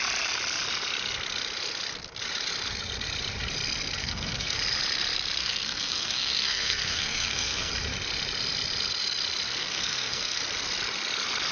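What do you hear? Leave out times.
Scraper cutting across the outside of a large blue pine bowl spinning on a wood lathe at 500 RPM: a steady scraping hiss with a few brief breaks.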